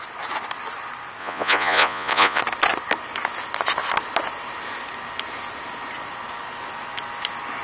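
Charcoal grill cooking iguana meat: sharp pops and clicks over a steady faint hiss, coming thick and fast from about one and a half seconds in, then a few scattered ones near the end.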